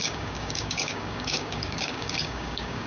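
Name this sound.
makeup items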